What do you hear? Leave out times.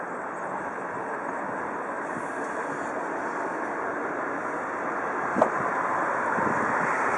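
Helicopter flying overhead: a steady, distant drone of rotor and engine that dips slightly.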